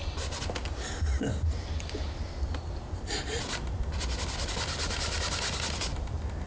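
Oil-painting brush scratching across a bare wooden panel in short strokes, in several bursts, the longest lasting about two seconds near the end. A soft low thump about a second in.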